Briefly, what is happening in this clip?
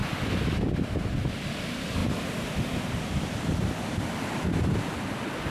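Sea surf breaking and washing up a sand beach among rocks, a steady rushing wash, with wind buffeting the microphone in gusts.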